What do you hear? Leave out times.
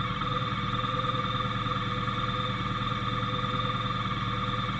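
Motorcycle engine idling steadily while the bike stands still, with a constant high whine over a low hum.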